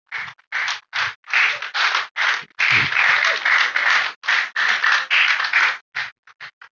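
An audience clapping in applause. The claps quicken into a fairly even beat, are loudest in the middle, and thin out to a few scattered claps near the end.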